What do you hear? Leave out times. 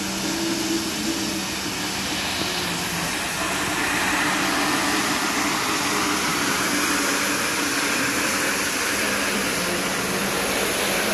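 Comac ride-on scrubber drier running as it scrubs and vacuums a stone platform floor: a steady motor hum over a wash of suction noise, its low tone wavering slightly in pitch.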